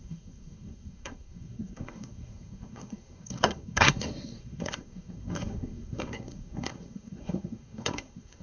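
Footsteps on a wooden boardwalk: a steady series of hollow knocks at an easy walking pace, about two steps a second, starting about a second in, with one louder step about four seconds in.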